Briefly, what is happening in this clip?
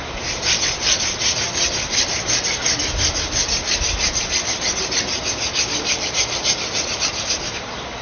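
Hand drill friction fire: a dried cattail-stalk spindle spun back and forth between the palms in a wooden fireboard's notched socket, making a rapid scratchy rubbing.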